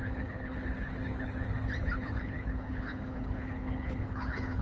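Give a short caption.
A large flock of migrating geese calling in flight overhead.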